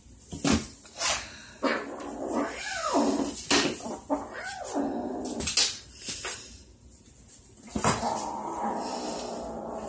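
A kitten and a Siamese cat play-fighting: low growling and wavering yowls, with several sharp knocks of paws and bodies against the floor and cabinet, and a steady growl in the last couple of seconds.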